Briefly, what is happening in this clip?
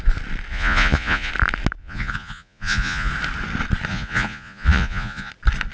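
Rumbling, scraping noise on a camera's own microphone as it sits low in the grass, from wind and handling, with irregular knocks.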